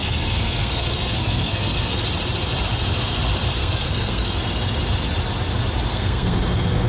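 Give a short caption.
Annual cicadas singing.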